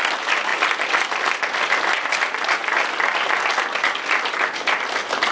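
Audience applauding at the end of a talk: many hands clapping in a dense, steady patter.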